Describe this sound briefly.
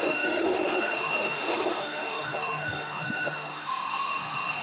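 Axial SCX6 rock crawler's Castle Mamba X ESC and 3BRC Black Jacket 860kv brushless motor whining under throttle as the truck crawls over rock.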